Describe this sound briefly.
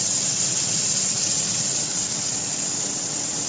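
Corn curl extrusion line machinery running steadily, a constant high-pitched hiss or whine over a machine hum.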